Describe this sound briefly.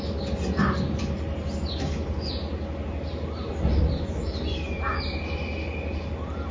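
Birds calling around an open hillside terrace: many short chirps and calls scattered throughout.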